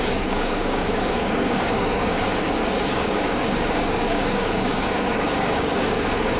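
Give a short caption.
Search-and-rescue helicopter hovering low overhead: steady rotor and turbine noise.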